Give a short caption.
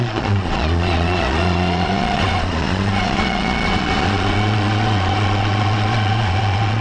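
Fun Cup race car's engine heard from inside the cockpit, holding a steady low engine speed for about half the time.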